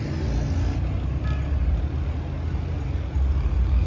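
Road traffic passing close: car engines and tyres making a steady low rumble that swells near the end as an SUV goes by, with one brief sharp sound about one and a half seconds in.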